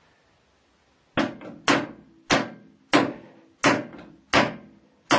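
Nylon-faced soft mallet tapping a cylindrical steel part home into its bore in a lathe apron: about seven sharp taps, roughly one and a half a second, starting about a second in, each with a short metallic ring.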